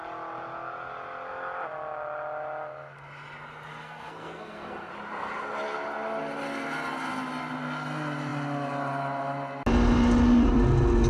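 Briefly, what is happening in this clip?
Onboard sound of a Hillman Imp-based race car's four-cylinder engine under hard acceleration, its pitch climbing and dropping back at each gear change.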